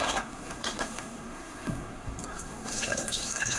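A few light clicks, then faint coolant trickling and splashing out of an open fitting on an Enermax NeoChanger pump-reservoir combo onto the desk, building up near the end.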